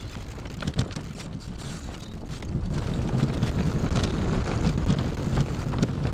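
Wind buffeting the microphone over the low rumble of a wheeled carrier rolling along the road, with small rattles and knocks. It gets louder about two and a half seconds in.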